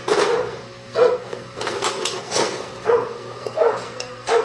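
A dog barking repeatedly, about eight short barks coming every half second to second.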